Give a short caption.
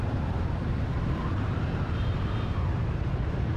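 Steady low rumble of street traffic with people talking in the background.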